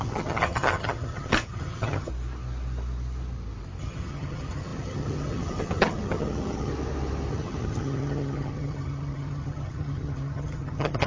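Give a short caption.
Keys jangling, with scattered metal clicks and knocks as a padlock, a chain and wooden stall fittings are handled.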